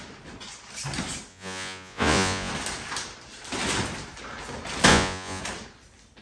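Rustling and swishing of a stunt kite's fabric sail and frame as it is lifted and handled, in several bursts, with a thump about five seconds in as the kite is set down on the wooden floor.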